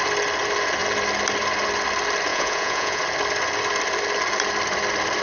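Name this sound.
machine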